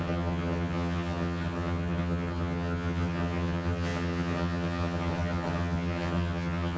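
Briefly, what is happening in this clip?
EMD GP9R diesel-electric locomotive's 16-cylinder 567 engine running steadily, heard inside the cab as the train rolls along the track.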